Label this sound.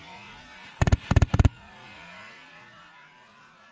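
gunfire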